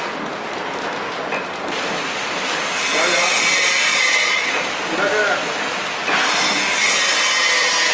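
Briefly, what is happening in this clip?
Horizontal flow-wrap packing machines running.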